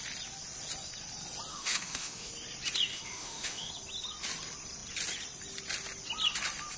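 Outdoor ambience: a steady high-pitched insect drone, with a few short bird chirps and scattered faint clicks.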